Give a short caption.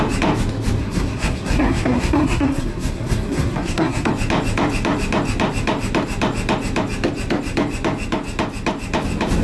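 Power hammer with flat dies striking a red-hot leaf-spring steel bar in a fast, even run of blows, drawing the steel out, over the steady hum of the machine. The blows ease off briefly a few times as the bar is moved.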